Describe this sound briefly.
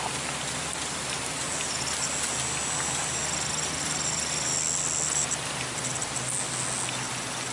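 Outdoor rural ambience.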